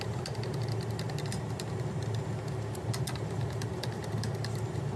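Hand screwdriver turning a screw out of the base plate of a Look Pivot ski binding's heel piece, giving scattered light metal clicks. A steady low hum runs underneath.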